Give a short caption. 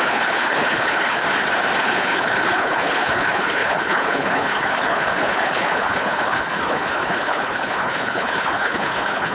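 Steady rush of wind over the microphone at motorway speed on a 2003 Yamaha YZF600R Thundercat.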